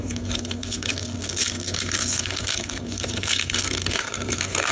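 Foil wrapper of a Panini Donruss basketball card pack being torn open and crinkled by hand: a dense run of crackling and rustling, with the loudest rip near the end.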